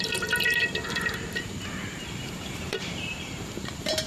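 Cooking oil trickling and dripping into an aluminium pan, with short ringing and clicking sounds that die down after about a second and a half. A single sharp click comes a little before three seconds in.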